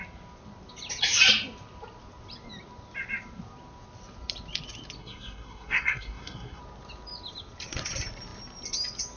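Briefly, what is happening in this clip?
Small wild songbirds chirping and calling in many short, high, overlapping notes.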